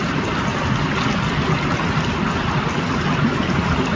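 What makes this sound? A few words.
stream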